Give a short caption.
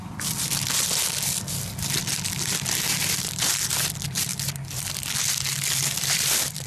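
Crinkling, rustling noise in two long spells.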